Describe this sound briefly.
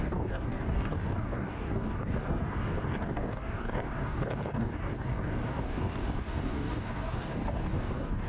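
Steady rush of wind on the microphone of a racing bicycle at about 25 mph, mixed with tyre and road noise.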